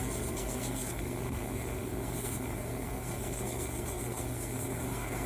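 Sanding stick rubbed lightly back and forth along a small plastic model kit part, a faint scratchy rubbing repeated stroke after stroke.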